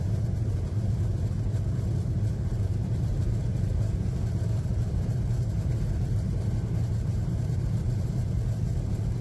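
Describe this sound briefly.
Boeing 737-800 cabin noise over the wing while taxiing: its CFM56-7B turbofans run at low thrust as a steady low drone, with no build-up of power.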